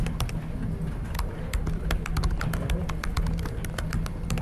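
Typing on a thin laptop keyboard: quick, irregular key clicks, several a second, over a low steady hum.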